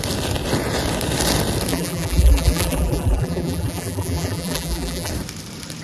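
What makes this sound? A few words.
wood fire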